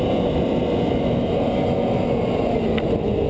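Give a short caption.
Polaris 550 snowmobile's two-stroke twin engine running under way at a steady cruising speed.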